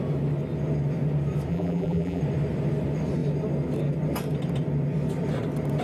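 Railcar running on the line, heard from inside the carriage: a steady rumble and hum. There is a sharp click about four and a half seconds in and a few fainter ticks.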